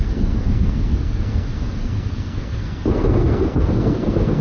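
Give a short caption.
Thunderstorm: thunder rumbling over steady rain.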